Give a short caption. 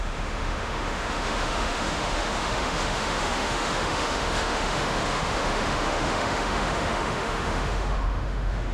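Floodwater rushing across a road as a steady wash of noise, heard from the car's side window.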